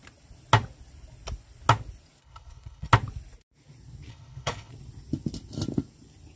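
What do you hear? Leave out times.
Cleaver chopping on a thick wooden chopping block.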